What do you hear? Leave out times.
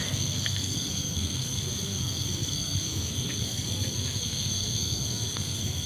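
Steady chorus of night insects such as crickets: an unbroken, high-pitched trilling at two pitches.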